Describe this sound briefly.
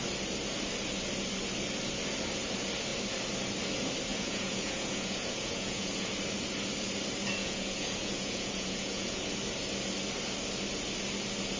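Steady machinery noise of a ship's engine room.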